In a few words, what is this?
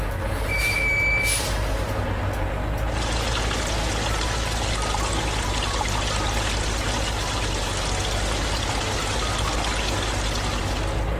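pouring water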